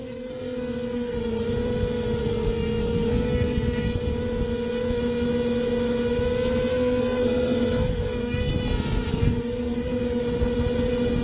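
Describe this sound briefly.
Racing quadcopter's electric motors and propellers, recorded from a camera mounted on the craft.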